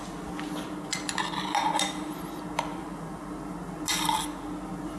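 Metal spoon clinking against a small copper saucepan as cream is scooped from it: a few sharp ticks over the first three seconds and a short clatter about four seconds in, over a steady low hum.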